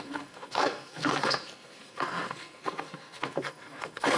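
Rubber door weather stripping being pulled off the door-frame edge beside a pickup's A-pillar, in about five short pulls, the loudest near the end.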